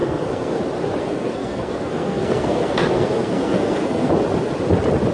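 Canadian National container freight train rolling past with a steady rumble, heavily mixed with strong wind buffeting the microphone.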